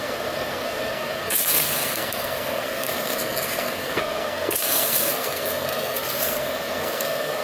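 Everlast TIG welder tacking a steel shifter part: a steady hum with two bursts of arc hiss, a short one about one and a half seconds in and a longer one about four and a half seconds in.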